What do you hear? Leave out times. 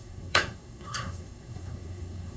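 A few faint clicks of wooden knitting needles tapping together as purl stitches are worked.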